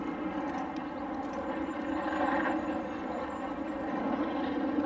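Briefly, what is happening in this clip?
LMS Royal Scot class 4-6-0 No. 46115 'Scots Guardsman' working hard with a train on a climb.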